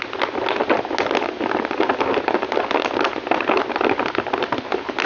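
Clear polythene wrapping crinkling as the kit's packaging is handled and closed up: a dense, irregular run of crackles.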